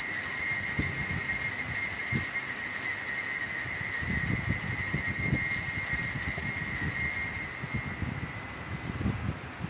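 Altar bells ringing steadily at the elevation of the host in a high, metallic peal, with soft low knocks underneath. The ringing fades out about eight and a half seconds in, as the host is lowered.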